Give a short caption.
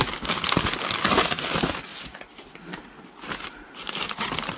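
A white mailing envelope being torn open and its packing crinkled and rustled by hand, in irregular bursts of crackle and tearing.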